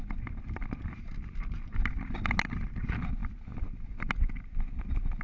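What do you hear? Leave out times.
Mountain bike being ridden fast over a dirt forest singletrack, heard from a GoPro mounted on the rider: a steady low rumble of tyres on dirt and air rushing past, broken by frequent sharp clicks and rattles from the bike jolting over roots and bumps.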